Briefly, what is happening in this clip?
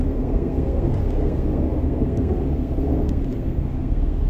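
Running sound of a KiHa 47 diesel railcar: a steady diesel engine drone under wheel-on-rail rumble, with a few faint light clicks along the way.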